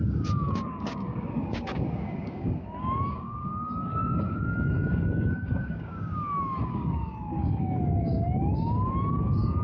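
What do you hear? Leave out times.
Emergency siren wailing slowly.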